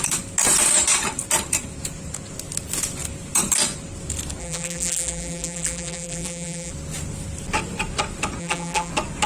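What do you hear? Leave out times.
A metal spoon stirring slime mixture in a glass bowl, clicking and scraping against the glass in quick irregular runs.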